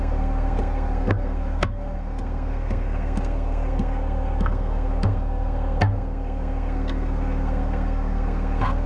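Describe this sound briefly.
John Deere 1025R compact tractor's three-cylinder diesel engine running steadily, with scattered sharp clicks and knocks.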